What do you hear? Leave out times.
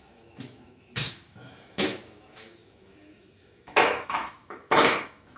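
Casino chips being set down, picked up and stacked on a felt craps table, a string of sharp irregular clicks with short pauses between groups.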